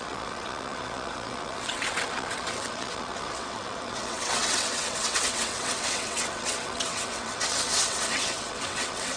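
Paper napkin rustling and crumpling in the hands for about four seconds, starting about four seconds in, over a steady low hum.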